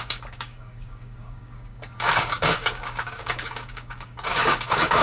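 Rummaging through a stash of craft supplies, with three bursts of shuffling and clattering as things are moved and knocked about.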